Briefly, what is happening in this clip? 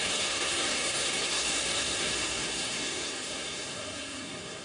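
Final chord of a rock track ringing out.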